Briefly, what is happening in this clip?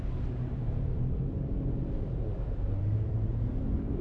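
Boat engine droning steadily while under way, with water splashing past the hull and wind buffeting the microphone.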